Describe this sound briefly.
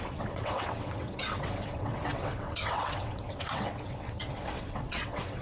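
A metal spoon stirring boiled elbow macaroni into tomato sauce in an aluminium pot.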